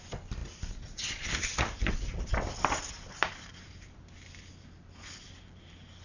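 Paper and glossy card rustling and crackling as a folded poster is slid out from the album's inserts by gloved hands. There is a quick run of crinkles through the first three seconds or so, then only faint handling, and another rustle right at the end.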